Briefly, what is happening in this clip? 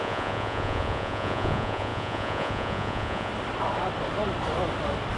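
Steady roadside food-stall ambience: a constant hiss with a low hum underneath and faint voices.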